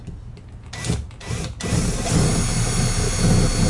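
Cordless impact driver driving a sheet metal screw into a metal flagpole mount. Two short blips about a second in, then from about halfway it runs steadily with its rapid hammering.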